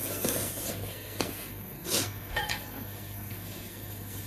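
Noodle eating with short sniffs and hard breaths through the mouth, from the burn of extra-spicy noodles. A metal fork clinks briefly on a ceramic bowl about two and a half seconds in.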